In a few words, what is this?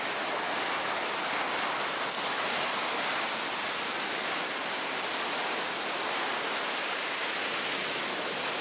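ocean surf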